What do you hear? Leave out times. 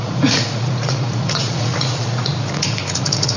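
Close-up chewing with the mouth closed: soft wet smacks and small clicks.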